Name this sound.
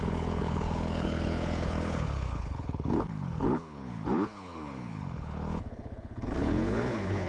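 dirt bike engine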